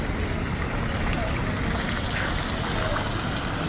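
Water from a small public fountain's jets splashing steadily into its stone basin, over a low background rumble.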